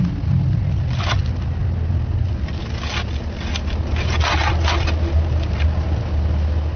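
Large black plastic trash bag being shaken open and handled, crinkling in several short bursts, loudest about four seconds in, over a low steady rumble.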